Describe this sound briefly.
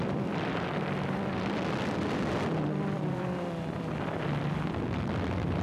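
RC model airplane's motor and propeller running close to the onboard camera, a steady drone whose pitch shifts up and down with the throttle, over a rush of noise.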